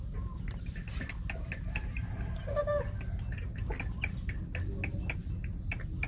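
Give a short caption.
A dog eating cooked rice from a stainless steel bowl.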